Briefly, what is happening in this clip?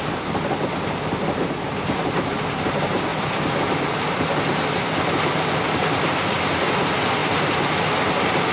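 Heavy rain falling on a car's roof and windshield, heard from inside the car as a steady, even hiss.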